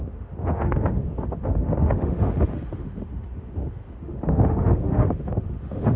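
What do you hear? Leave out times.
Freight cars rolling past close by, wheels clattering over the rail joints.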